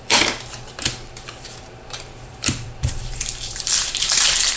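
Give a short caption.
Trading cards and pack wrapper being handled: faint rustling and crinkling as the cards are shuffled.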